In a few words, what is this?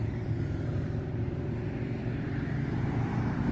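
motorcycle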